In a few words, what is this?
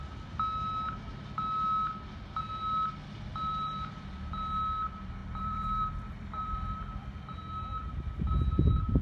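backup alarm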